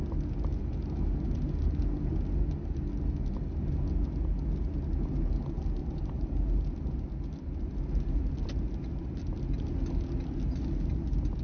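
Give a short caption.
Steady low rumble of a Wuling Confero's engine and tyres on a wet road, heard inside the cabin while driving.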